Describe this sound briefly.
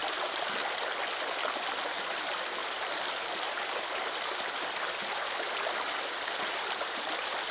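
Small shallow stream running and trickling over stones as a steady rushing hiss.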